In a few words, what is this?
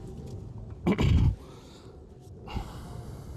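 breath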